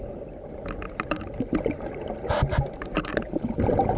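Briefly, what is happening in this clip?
Scuba divers breathing through regulators, heard underwater.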